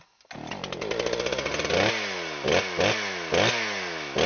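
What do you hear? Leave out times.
A small petrol engine gives a couple of short sputters.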